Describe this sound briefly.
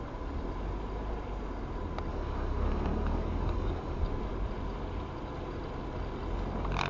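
Steady low road and engine rumble of a car driving at highway speed, heard from inside its cabin.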